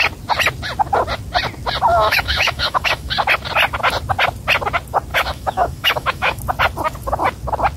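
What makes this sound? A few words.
partridge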